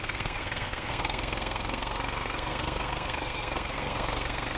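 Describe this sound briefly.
Coleman BT200X mini bike's single-cylinder four-stroke engine running steadily while riding, with wind rushing over the microphone.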